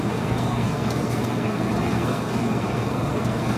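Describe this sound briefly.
Steady supermarket background noise: a constant low hum under an even hiss, with a few faint ticks.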